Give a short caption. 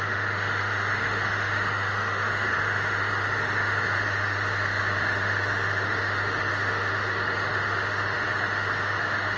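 Small aircraft engine and propeller running steadily in flight, heard from on board: an unchanging drone with no change in power.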